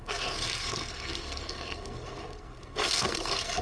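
Hot Wheels 1964 Corvette Stingray die-cast car on an orange plastic Hot Wheels track: a rolling rattle of its wheels that fades after about a second. A louder clatter with a few clicks comes about three seconds in, as the car is handled on the track.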